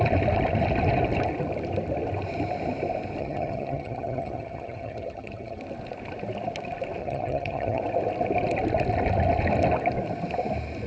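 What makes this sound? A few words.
scuba bubbles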